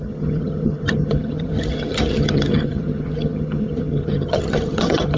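Motorized kayak's motor running with a steady hum, under low wind and water rumble. Scattered clicks and knocks sound over it, the loudest a quick cluster about four and a half seconds in.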